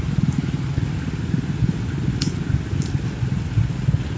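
Close motorcycle traffic: a steady low rumble of small scooter engines running at slow speed all around, with two faint ticks about halfway through.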